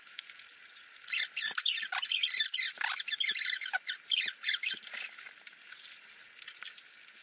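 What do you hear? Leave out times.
Scattered light clicks and small mouth sounds of eating: metal chopsticks tapping a grill pan and chewing, thin with no low end.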